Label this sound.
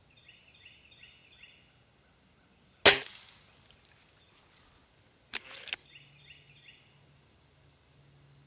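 air rifle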